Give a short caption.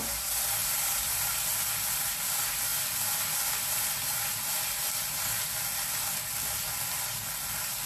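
Minced beef and mushrooms sizzling in a frying pan over a gas flame while being stirred and tossed.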